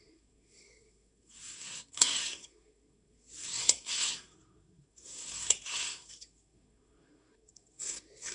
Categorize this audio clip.
Sound effects > Objects / House appliances